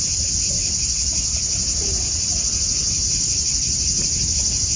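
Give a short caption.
Crickets chirping in a steady, high chorus.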